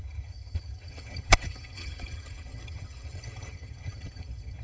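Wind buffeting the microphone and small waves washing against rocks at the waterline, with one sharp knock about one and a half seconds in.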